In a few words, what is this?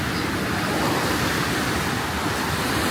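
traffic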